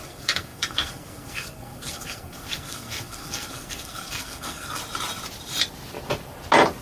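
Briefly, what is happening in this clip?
Gloved hands handling and working on a Husqvarna 357 chainsaw's casing: scattered small clicks, taps and rubbing.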